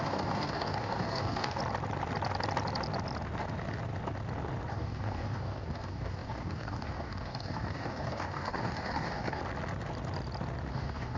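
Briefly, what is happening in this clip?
Many motorcycle engines running at low speed in a slow, crowded group ride.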